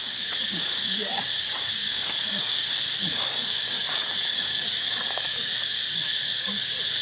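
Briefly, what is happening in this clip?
Steady chorus of insects, crickets or cicadas, droning on several high tones without a break.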